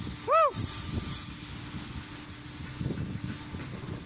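Steady mechanical noise with a faint constant hum and low buffeting rumble. About half a second in, one short, loud whistle-like call rises and falls in pitch.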